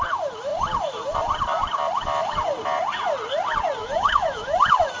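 Emergency vehicle siren with a fast up-and-down sweep, about two cycles a second, cutting off near the end.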